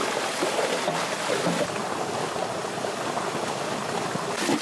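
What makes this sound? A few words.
pouring water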